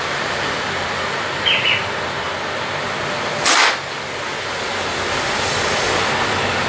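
A rubber-band gun slingshot firing once about three and a half seconds in: a single sharp snap, the loudest sound, over a steady background hiss.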